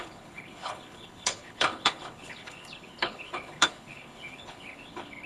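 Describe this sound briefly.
Irregular sharp metal clinks of a hand wrench working the side-step bracket bolts under a pickup truck.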